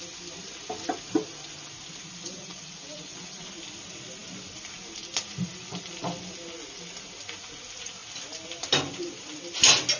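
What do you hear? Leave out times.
Chopped garlic, curry leaves and whole spices sizzling in hot oil in a kadhai, a steady frying hiss. A few sharp clicks break through.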